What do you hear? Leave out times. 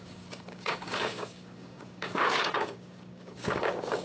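Sheets of lined notebook paper rustling in several short bursts.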